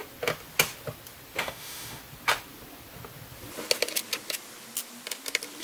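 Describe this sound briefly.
Irregular light clicks and ticks of a small screwdriver backing the screws out of an Asus F550Z laptop's plastic bottom case, with small taps as the loose screws are set down on a wooden desk.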